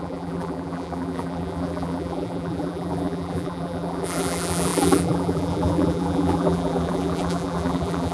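Bombardier Flexity seven-section tram passing close at low speed: steady rumble of steel wheels on the rails, louder as it goes by, with a short high hiss about halfway through.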